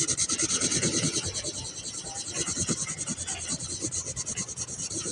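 Colored pencil shading on paper, rubbed in rapid back-and-forth strokes, several a second: a faint, steady scratching.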